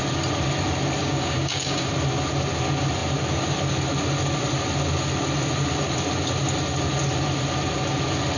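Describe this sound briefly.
Thin lemon-garlic sugar sauce boiling in a nonstick frying pan: a steady bubbling hiss over a steady low hum.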